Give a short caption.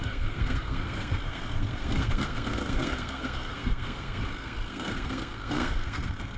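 Dirt bike engine heard close up from the bike, revving up and easing off again and again as the throttle is worked around the track, its pitch rising and falling. Knocks and clatter from the bike running over rough ground throughout.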